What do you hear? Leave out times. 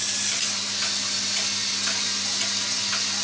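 Lego Technic truck chassis driven by one medium motor.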